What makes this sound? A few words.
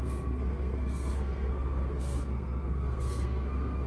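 towel rubbing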